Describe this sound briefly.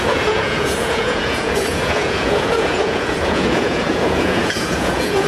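Freight locomotive air horn sounding a multi-note chord in three blasts as CN ET44AC Gevo units pass close by.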